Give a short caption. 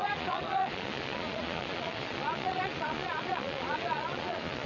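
Steady rushing of a river in sudden flood, with many people talking and calling over it.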